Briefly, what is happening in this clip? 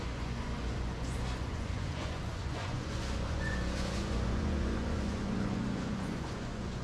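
Heavy rain falling steadily.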